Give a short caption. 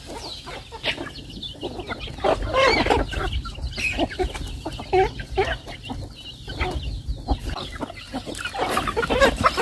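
A flock of domestic chickens clucking, in many short, irregular calls.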